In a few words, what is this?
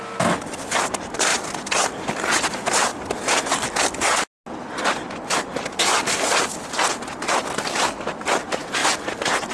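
footsteps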